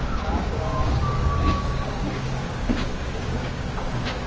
back street. impatient cat waiting to be let inside. a whistling man working nearby. sounds of tourist activity coming from the "main" street.